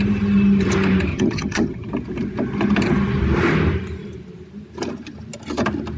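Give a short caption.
A hand screwdriver turns screws into the plastic control-panel housing of an Ariston Microgenus boiler, with irregular clicks and knocks as the plastic panel is handled.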